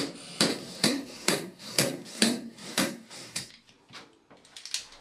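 Stanley knife scoring a cut line across the wood-veneer slats of an acoustic slat wall panel, drawn along a spirit level, with room echo. A regular sharp tick comes about twice a second as the blade crosses the slats, thinning out to a few fainter ticks after about three and a half seconds.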